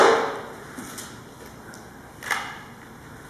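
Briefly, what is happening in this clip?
A black plastic bag being handled with gloved hands, rustling and crinkling in short bursts.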